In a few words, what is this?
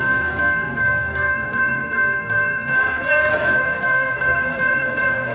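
crossing bell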